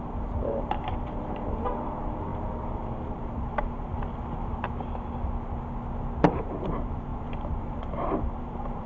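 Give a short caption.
Steady low background hum and rumble, with scattered light clicks and taps of makeup items being handled.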